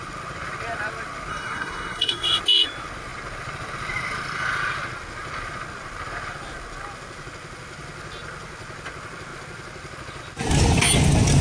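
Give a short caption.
Motorcycle riding slowly, its engine a faint low rumble.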